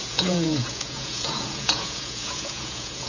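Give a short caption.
Zucchini slices sizzling in a nonstick wok while being stirred with a slotted spatula, with scraping and several sharp knocks of the spatula against the pan.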